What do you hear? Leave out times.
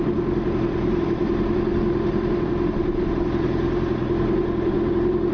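Honda CB650R's inline-four engine running steadily at a standstill.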